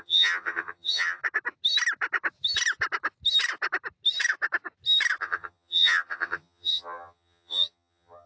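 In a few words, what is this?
francolin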